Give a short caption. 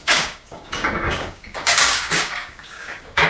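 Chain-operated workshop door being hauled open by hand.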